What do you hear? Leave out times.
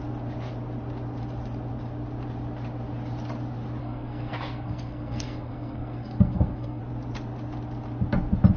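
Irregular knocks and clatter of kitchen prep on a wooden cutting board, with a knife and a bowl being handled, over a steady low hum.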